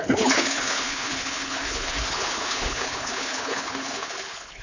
A toilet flush is activated and the water splashes.
splashing, toilet-flush, water